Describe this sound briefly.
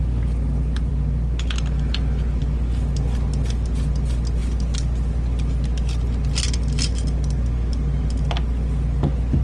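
Small metal clicks and clinks of a padlock being handled, set down and its shackle worked.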